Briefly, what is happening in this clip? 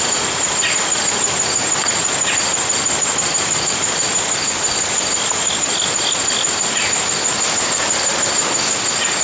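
Chorus of singing insects such as crickets.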